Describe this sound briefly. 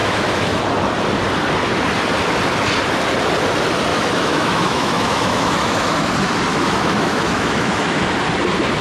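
Creek water rushing over rocks in a small cascade, a loud, steady hiss of running whitewater.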